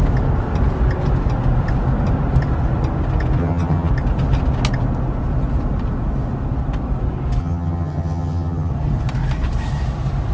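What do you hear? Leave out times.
2012 Ford Escape Limited heard from inside the cabin.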